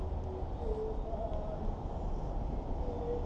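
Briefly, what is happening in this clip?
Steady low rumble of city traffic from the freeway overhead and the surrounding roads, with faint distant voices now and then.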